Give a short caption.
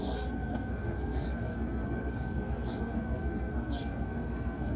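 Electric freight locomotive running at a steady speed, heard from inside the driver's cab: continuous running noise with a constant high whine that holds one pitch, and scattered short high clicks and squeaks from the wheels and track.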